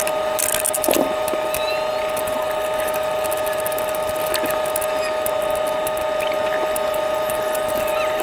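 Small metal Meccano parts clicking and clattering as they are handled and set down, with a quick run of louder clinks about half a second in, over a steady high-pitched hum.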